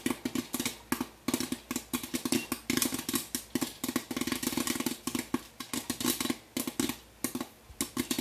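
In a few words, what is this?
popcorn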